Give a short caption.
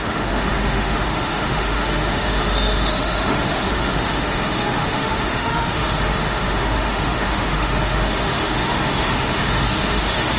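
LPKF ProtoMat S63 PCB milling machine cutting the bottom copper layer of a plated circuit board.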